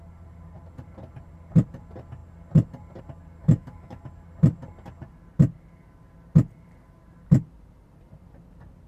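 Battery swap station machinery working beneath the car, heard from inside the cabin: seven loud clunks about a second apart, with lighter ticks between them, over a steady low hum. These are the normal working noises of an automated battery swap.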